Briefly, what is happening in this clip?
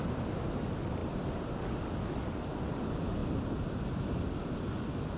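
Ocean surf breaking and washing over a sandy beach, a steady rush of foaming water that never lets up.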